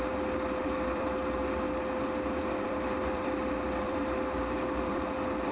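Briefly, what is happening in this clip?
Klimov VK-1 centrifugal-flow turbojet engine running steadily: a constant whine over a dense rush of engine noise.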